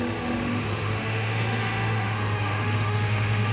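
A steady low engine hum over a wide rushing noise, like motor traffic, growing slightly louder about a second in.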